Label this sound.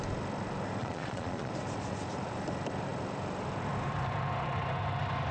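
freight train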